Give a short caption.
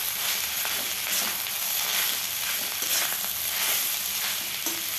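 Rice sizzling in a hot metal kadai while a spatula stirs and scrapes through it, working spice powders into the cooked rice, with many small scraping clicks over a steady hiss.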